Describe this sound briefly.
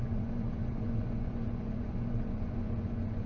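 Tractor engine running steadily, heard from inside the cab: an even hum with a constant low drone.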